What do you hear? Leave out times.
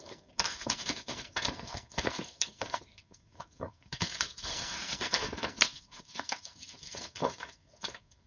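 A razor knife cutting through cardboard in irregular scraping strokes, with brief pauses. Cardboard offcuts are handled and pulled away.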